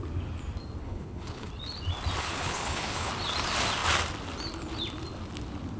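Outdoor ambience with small birds chirping briefly a few times, and a rushing noise that swells from about two seconds in, peaks near four seconds and then fades.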